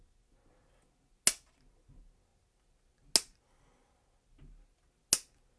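Hobby nippers snipping plastic model-kit parts off the runner: three sharp snaps about two seconds apart.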